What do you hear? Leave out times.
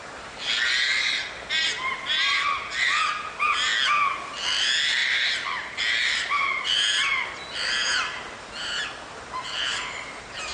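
Agitated chimpanzee screaming.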